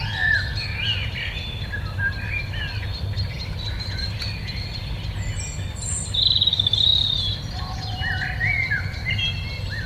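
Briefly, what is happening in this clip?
Songbirds singing in a rural dusk chorus: several birds trading short, varied, warbling phrases.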